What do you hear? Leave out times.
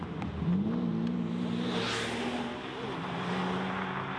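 Sports car engines revving and accelerating past, their pitch falling and rising.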